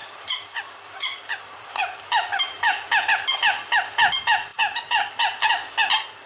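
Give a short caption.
American coots calling.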